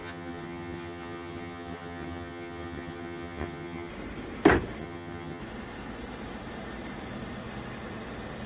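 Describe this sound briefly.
An overhead storage locker in a Scania truck cab is opened.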